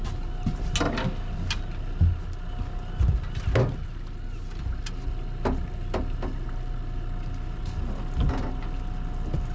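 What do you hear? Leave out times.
Honda outboard motor running steadily at trolling speed, a low hum with a faint steady whine.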